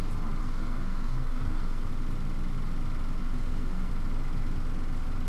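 Steady low hum of room tone, with no distinct events.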